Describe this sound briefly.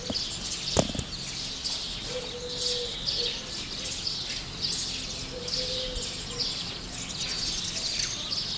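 Birds chirping and singing, fairly faint.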